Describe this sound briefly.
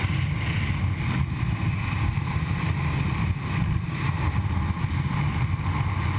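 Wind and aircraft noise on a skydiver's helmet camera. First the steady rush of the jump plane's engine and slipstream at the open door, growing slowly louder.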